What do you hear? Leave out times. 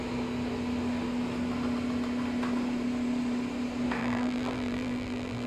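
Xiaomi Mi Robot Vacuum-Mop 2 Pro running, a steady hum with the even rush of its suction fan and brushes.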